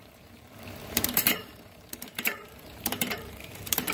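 Bicycle drivetrain on a repair stand: the chain running over the rear cassette as the cranks turn, with the loud rear hub ticking, and a run of sharp clicks from about a second in as the SRAM rear derailleur shifts the chain across the cogs. The shifting now lands cleanly, the cable tension dialed in at the barrel adjuster.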